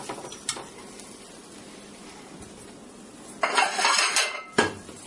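Spatula working in a nonstick frying pan on the stove, with light scrapes and clicks against the pan. About three and a half seconds in comes a louder scraping rustle lasting about a second, then a sharp clack.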